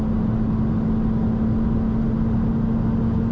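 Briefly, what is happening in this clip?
Mini John Cooper Works GP (R53) supercharged 1.6-litre four-cylinder under full acceleration. The engine pitch climbs through each gear.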